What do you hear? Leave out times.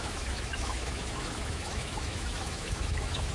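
Water trickling and lightly splashing in a backyard fish tank, with scattered small drips and splashes over a low steady rumble.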